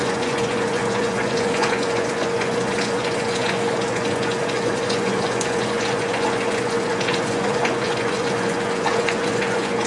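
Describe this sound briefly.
Steady rain falling, with water running off leaky gutters and scattered drips ticking, over a faint steady hum.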